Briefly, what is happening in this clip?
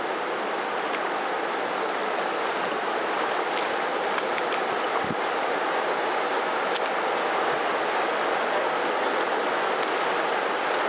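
Steady rush of water spilling over a river weir, growing gradually louder as it comes nearer.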